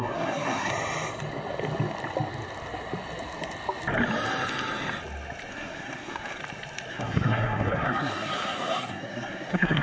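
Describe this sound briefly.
Scuba diver breathing through a regulator underwater. A short high hiss on each inhalation alternates with a bubbling rumble on each exhalation.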